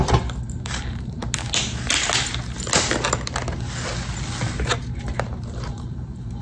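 Clear plastic takeout salad container being opened: the thin lid crackles and gives several sharp snaps about one and a half to two and a half seconds in as it is pried off, then quieter plastic handling.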